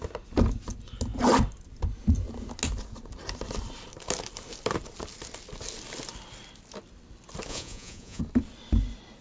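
Plastic shrink wrap crinkling and tearing as a sealed trading-card box is unwrapped by hand: irregular rustles and sharp snaps, the loudest about a half and one and a half seconds in.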